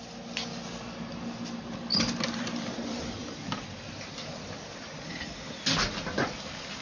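A sliding glass door being opened, with a sharp clack about two seconds in, and a second group of two or three knocks around five and a half seconds in.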